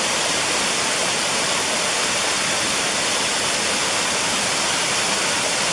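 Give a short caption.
A waterfall about 25 feet high, pouring over rock ledges into a pool, makes a loud, steady rush.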